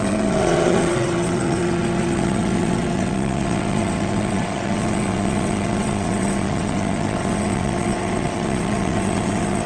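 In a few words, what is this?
espresso machine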